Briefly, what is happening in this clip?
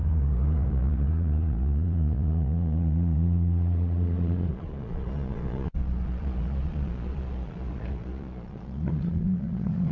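In-cab drone of a first-generation Dodge Ram's Cummins diesel under way, a steady low hum.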